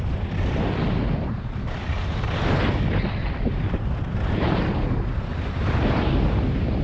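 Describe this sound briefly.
Wind rushing over the camera microphone during a fast downhill ski run.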